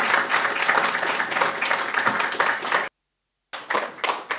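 Audience applauding, a dense patter of many hands clapping. About three seconds in the sound cuts out completely for about half a second, then the clapping returns, thinner, and dies away.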